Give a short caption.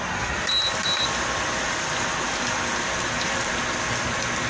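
Onion-and-carrot tempura fritters frying in shallow oil in a frying pan.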